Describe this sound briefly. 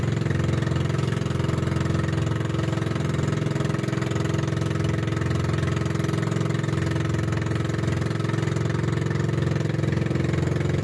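Engine of a wooden outrigger fishing boat (bangka) running steadily under way, an even drone that holds without change, with spray and water noise mixed in.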